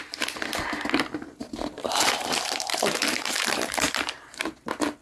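Small clear plastic bag crinkling as it is pulled and picked at with fingernails to tear it open, the tough plastic resisting; a sharper crack about four seconds in.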